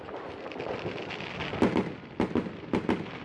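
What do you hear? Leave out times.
Fireworks going off: firework rockets bursting in many sharp bangs at irregular intervals, some in quick clusters, over a continuous din of more fireworks further off.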